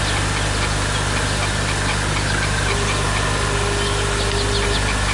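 Small birds calling in short, rapid chirps over a steady low hum, with one sharp click just after the start.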